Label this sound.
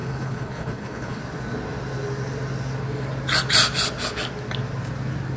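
cough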